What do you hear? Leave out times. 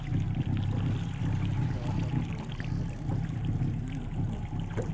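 Sportfishing boat's engine running steadily, a low drone under a constant hiss of water and wind.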